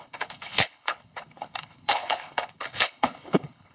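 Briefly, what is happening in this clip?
Hockey stick blade scraping a puck across a shooting pad.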